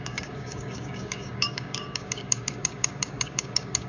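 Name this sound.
spoon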